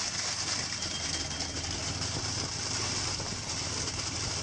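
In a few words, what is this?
boat engine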